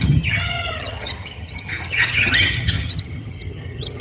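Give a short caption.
Budgerigars chirping and giving harsh squawks again and again in a nest box where the chicks are being handled.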